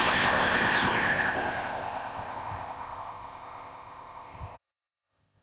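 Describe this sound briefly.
Electric locomotive and a long train of passenger coaches passing at speed.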